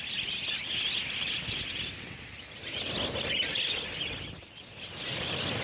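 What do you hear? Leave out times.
A flock of budgerigars chattering, a dense, continuous high twittering with brief lulls.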